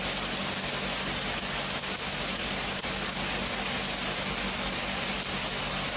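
Steady rain shower hissing evenly on roofs, paving and foliage, a few closer drops ticking now and then. The shower is picking up in intensity.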